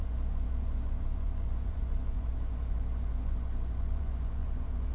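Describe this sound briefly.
Front-load garbage truck's diesel engine running steadily at low speed, heard from inside the cab as a deep, even drone.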